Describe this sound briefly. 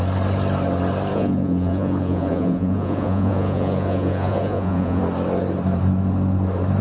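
Engine of an off-road 4x4 running loud and steady, its pitch shifting a little as the throttle changes.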